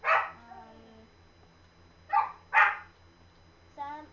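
A pet dog barking three times: a single bark near the start, then two barks in quick succession about two and a half seconds in.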